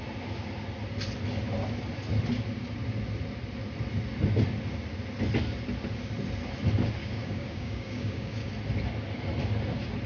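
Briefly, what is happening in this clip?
Sr1-hauled Intercity train running on the track: a steady low rumble of wheels on rail, broken by short clacks and knocks as the wheels cross rail joints and switches.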